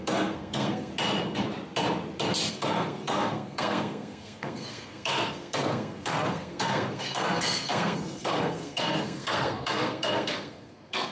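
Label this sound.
hammer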